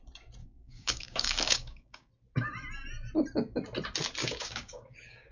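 Plastic wrapping crinkling in two short bursts, about a second in and again about four seconds in, with light clicks of trading cards being handled.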